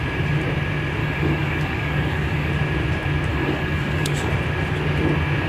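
Steady low rumble of a moving train, heard from inside the carriage.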